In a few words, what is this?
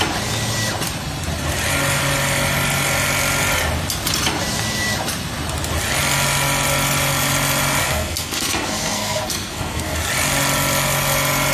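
sewing machine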